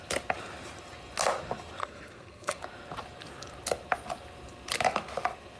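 A hand squishing pieces of flounder through thick beer batter in a plastic tub: short, sharp wet squelches and slaps about a second apart, with a quick run of several near the end.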